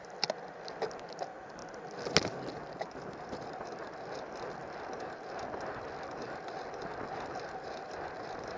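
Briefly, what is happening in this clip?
Steady rush of wind and tyre noise from a road racing bike riding fast in a bunch of cyclists. A few sharp clicks from the bike come through.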